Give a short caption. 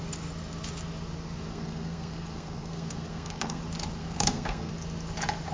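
A bunch of keys jangling and clicking in a door lock as the unit's door is unlocked.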